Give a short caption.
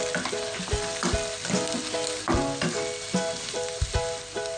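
Beaten egg sizzling in hot oil in a non-stick wok of diced fried potatoes, with a spatula stirring and scraping the mixture and tapping sharply against the pan many times.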